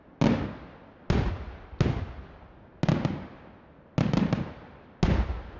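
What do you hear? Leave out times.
Aerial firework shells bursting.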